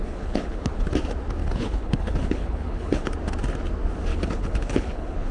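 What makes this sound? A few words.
footsteps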